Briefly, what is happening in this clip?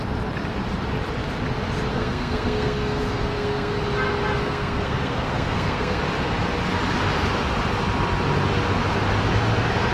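Steady city street traffic.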